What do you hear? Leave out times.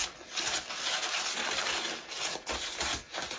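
Blue sterilization wrap rustling and crinkling as it is folded and creased by hand, with irregular soft scrapes as the hands smooth it down.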